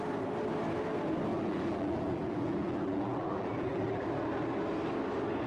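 Pack of dirt-track race trucks running on the oval, their engines blending into one steady, loud drone with no let-up.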